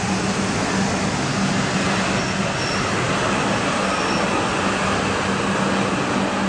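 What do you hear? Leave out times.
E5-series Shinkansen bullet train approaching along the station track.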